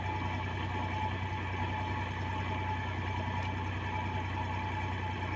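Tractor diesel engine idling steadily while the tractor sits stuck in mud.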